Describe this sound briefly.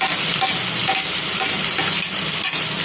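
Chopped onions sizzling as they are tipped into hot oil with cumin seeds in a non-stick kadai, a steady frying hiss with many sharp ticks and clicks scattered through it.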